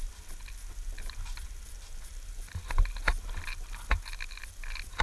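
Wind buffeting an action camera's microphone, heard as a steady low rumble, with a few sharp knocks between about two and a half and four and a half seconds in.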